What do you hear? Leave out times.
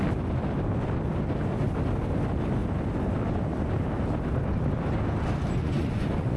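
Gale-force wind buffeting the microphone: a loud, continuous low rumble that rises and falls with the gusts.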